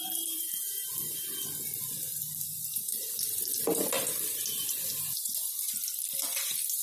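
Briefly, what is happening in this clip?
Besan-battered green chillies deep-frying in hot oil in an aluminium kadai: a steady sizzling hiss.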